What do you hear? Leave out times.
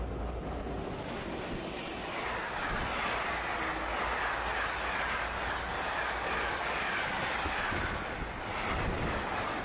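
Diesel-hauled freight train passing close by, its wagons rolling past with a rhythmic clickety-clack of wheels over the rail joints.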